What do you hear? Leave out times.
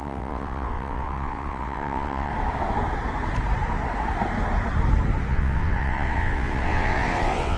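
Road traffic on a multi-lane street.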